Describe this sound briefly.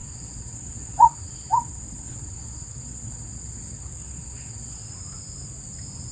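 White-breasted waterhen giving seven short, sharp single call notes, spaced out, with two of them in quick pairs. A steady high insect drone runs behind them.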